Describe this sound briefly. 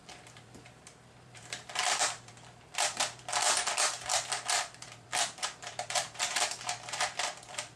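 Type A 1 3x3 speedcube being turned fast in a speedsolve: rapid runs of plastic clicking and clattering from the layers, broken by short pauses.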